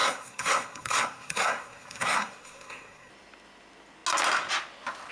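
A kitchen utensil scraping on a hard surface: five quick strokes in the first two and a half seconds, then one louder scrape about four seconds in.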